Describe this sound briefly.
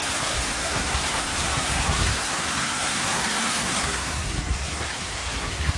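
A mountain stream rushing steadily, with irregular low thuds underneath.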